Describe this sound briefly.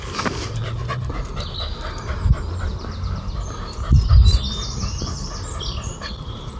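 A dog panting.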